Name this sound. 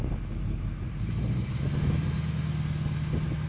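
diesel engine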